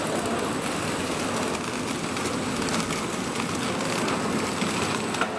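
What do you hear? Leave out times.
350D horizontal flow-wrapping machine running: a steady, dense mechanical clatter with many small rapid clicks.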